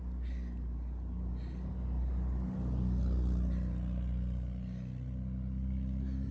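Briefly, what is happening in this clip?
Engine running steadily, its pitch drifting slightly, over a low wind rumble on the microphone from riding.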